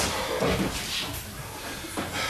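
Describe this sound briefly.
A coffin being carried in and handled: a series of irregular knocks and thumps.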